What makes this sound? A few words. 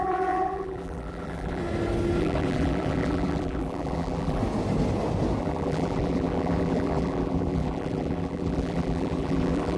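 train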